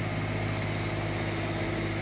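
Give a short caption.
Diesel engine of a Liebherr R 964B hydraulic excavator running steadily as it works.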